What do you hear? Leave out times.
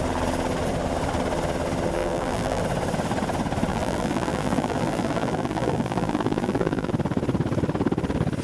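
UH-60 Black Hawk medevac helicopters running: steady rotor and turbine noise.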